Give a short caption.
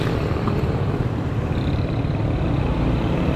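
Street traffic heard from a moving motorcycle: steady engine and road rumble.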